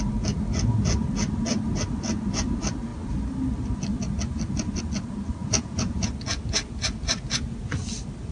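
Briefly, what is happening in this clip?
A dip pen's metal nib scratching on paper in quick short strokes, laying down hatching marks.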